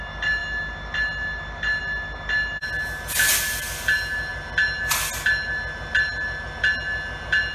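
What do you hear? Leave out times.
A Norfolk Southern freight locomotive passes close by with a heavy rumble and rush.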